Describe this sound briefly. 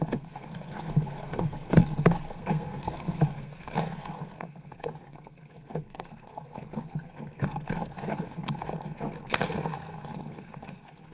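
Sea kayak being paddled through choppy water: water rushes and splashes against the hull and paddle blades, with irregular sharp splashes throughout.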